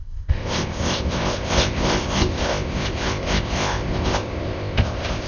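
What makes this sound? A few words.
paint brush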